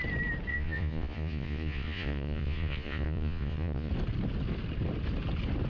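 Wind buffeting the microphone over the rumble and rattle of a mountain bike rolling downhill on a gravel trail, with a brief high whistling tone near the start.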